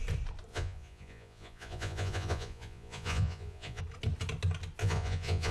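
Typing on a computer keyboard: a few keystrokes, a short pause about a second in, then a quicker, irregular run of key clicks.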